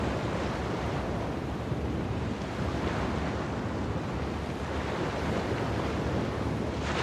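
Small waves from the bay washing onto the beach in a steady hiss of surf. The wash swells three times, the largest near the end.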